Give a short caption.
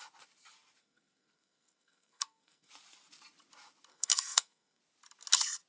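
Mechanical clicks from the Polaroid 88-17 lens assembly's shutter as it is worked.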